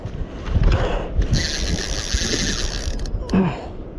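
A spinning fishing reel working under the load of a hooked bat ray: a fast, dense mechanical clicking buzz of reel and drag for about a second and a half in the middle. A short voice sound comes near the end.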